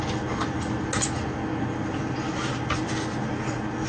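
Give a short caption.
2.5-inch laptop hard drive being worked out of its bay by hand.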